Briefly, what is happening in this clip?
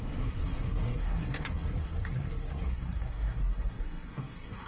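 Daihatsu HiJet S83P mini truck's three-cylinder engine heard from inside the cab.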